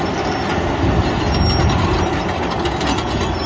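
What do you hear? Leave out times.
Komatsu D375A crawler bulldozer pushing earth: its diesel engine runs hard under load, with the steel tracks clanking and giving short high squeals.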